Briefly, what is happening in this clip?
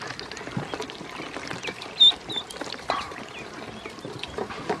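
Ducklings paddling and dabbling in a shallow stainless steel bowl of water, with a continual patter of small splashes and taps.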